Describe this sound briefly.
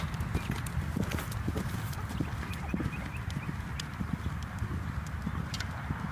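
Hoofbeats of a horse cantering on arena sand.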